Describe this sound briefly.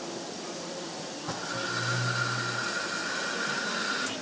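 A standing ČSD class 555.0 steam locomotive (an ex-German Class 52 2-10-0) venting steam with a loud, steady hiss.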